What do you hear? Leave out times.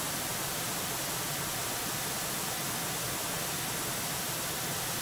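Steady, unchanging hiss of static from the nest camera's microphone.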